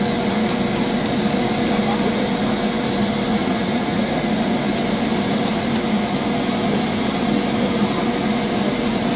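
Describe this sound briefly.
Standing LMS Stanier Black Five 4-6-0 steam locomotive 44871 letting off steam: a steady, unbroken hiss at an even level.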